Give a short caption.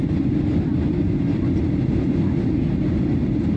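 Steady low roar of a jet airliner's engines and rushing air, heard inside the passenger cabin during the climb after takeoff.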